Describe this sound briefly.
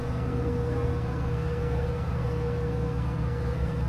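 Heavy equipment engine idling steadily: a constant low drone with a steady mid-pitched whine over it.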